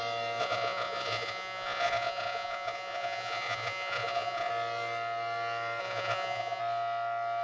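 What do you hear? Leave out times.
ACA Allertor 125 outdoor warning siren sounding a steady alert: a loud, held two-pitch chord from its 10- and 12-port rotor. It swells and fades slowly as the rotating horn sweeps toward and away.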